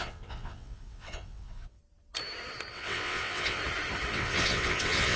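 A few light clinks of a sheet-metal panel being handled, then, after a brief drop-out, an electric drill running a step drill bit through the sheet-metal enclosure panel, its grinding cut growing louder about four and a half seconds in.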